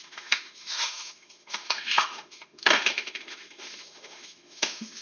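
Crackling and tearing of a cardboard-and-plastic battery blister pack being opened by hand, with irregular clicks as the AA batteries are pushed out and handled.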